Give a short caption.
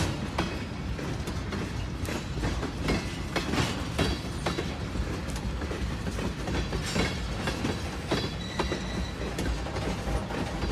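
Freight train tank cars rolling past: a steady rumble of wheels on rail with a running clickety-clack of wheel clicks and a few faint high wheel squeals, slowly getting quieter.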